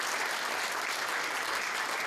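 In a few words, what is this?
applause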